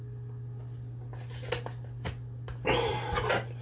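Hard plastic diorama pieces handled and fitted together: a few light clicks, then a short rustling scrape near the end, over a steady low hum.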